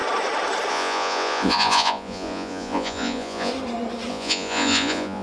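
Drill press running as the bit cuts through a small metal pin, a steady whirring for about two seconds. Then come metallic clinks and scrapes, with a steady hum underneath, as the swarf is brushed off and the vise is handled.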